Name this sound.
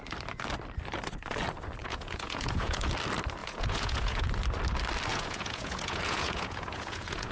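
plastic sheet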